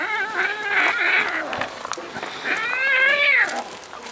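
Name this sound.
cat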